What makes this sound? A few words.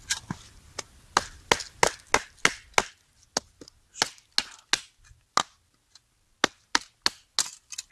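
wood splitting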